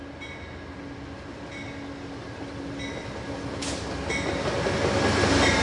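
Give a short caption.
Amtrak passenger train led by a GE P42 diesel locomotive approaching and passing at speed.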